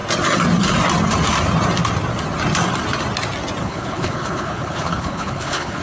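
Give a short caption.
Swollen floodwater rushing in a steady roar.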